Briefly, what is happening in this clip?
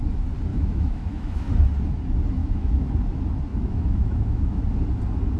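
Steady low road rumble and engine hum heard inside the cabin of a moving vehicle.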